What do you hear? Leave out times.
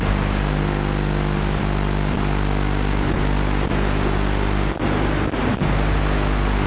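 Racing quadcopter's brushless motors and propellers running continuously, picked up by the onboard camera's microphone, with short swoops in pitch as the throttle changes.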